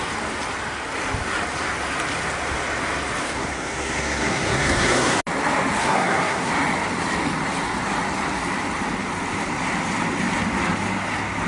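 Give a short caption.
Motor vehicles on a wet road. A low engine hum comes first.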